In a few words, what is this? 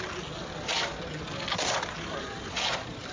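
toy race car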